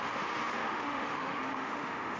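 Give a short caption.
Steady outdoor traffic noise with the faint, even hum of a small hatchback's engine as the car rolls slowly past.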